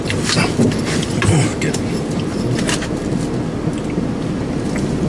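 Steady low hum inside a car's cabin, with a few sharp clicks and a brief voice murmur in the first two seconds.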